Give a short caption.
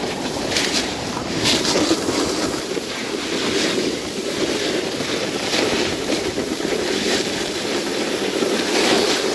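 Wind rushing over the microphone during a fast descent on a piste, with edges carving and scraping on packed snow.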